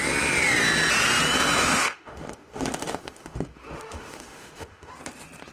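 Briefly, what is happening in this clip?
Workshop handling noises and knocks.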